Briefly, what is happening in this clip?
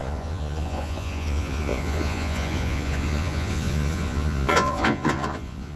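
Flatbed tow truck's engine running with a steady low drone while a pickup is loaded onto its deck.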